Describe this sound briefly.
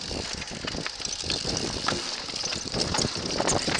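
Mountain bike riding fast down a rough dirt forest trail: tyres crunching over dirt and stones, and the bike rattling with many small knocks as it bounces over the ground.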